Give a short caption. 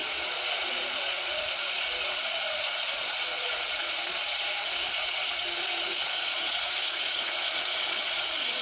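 Sliced red onions sizzling steadily in hot oil in a metal pot on a gas burner.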